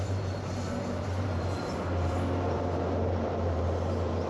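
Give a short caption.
GO Transit and VIA Rail diesel passenger trains passing each other, their locomotive engines making a steady low drone.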